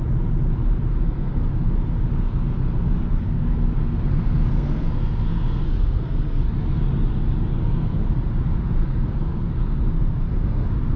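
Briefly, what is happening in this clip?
Steady road noise inside a BMW's cabin at motorway cruising speed: tyre and wind noise over a low drone, unchanging throughout.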